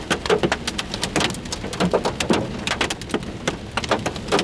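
Hailstones pelting a car's roof and windshield, heard from inside the cabin: a loud, dense, irregular clatter of sharp hits.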